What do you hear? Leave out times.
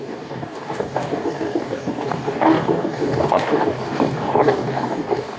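Fatbike rolling along a trail: a steady rumble of the wide tyres on the ground.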